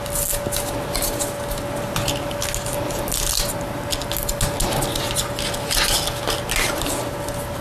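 Card stock being handled and the paper backing peeled off small adhesive foam pads: several short, faint scratchy rustles.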